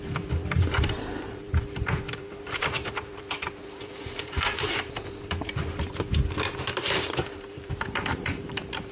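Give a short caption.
Irregular small clicks and clacks of the plastic and metal nail magazine of a Makita DBN600 cordless nailer being handled as a strip of nails is loaded, with a few sharper clacks among them. A faint steady hum sits underneath.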